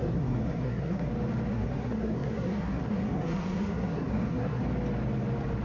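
BRDM armoured scout car's engine running steadily under load as it drives over rough grassy ground, heard from on top of the hull.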